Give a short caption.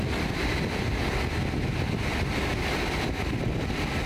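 Diesel railcar pulling away from the platform.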